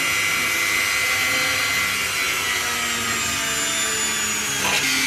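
Mollar MG005E mini grinder running at high speed through its flexible shaft, with a small drill bit boring into PVC pipe. The whine falls slightly in pitch as the bit works, with a brief crackle about five seconds in.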